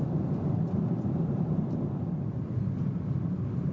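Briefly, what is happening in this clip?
Boeing 777 cabin noise in cruise flight: a steady, low rushing roar of engines and airflow heard from an economy seat.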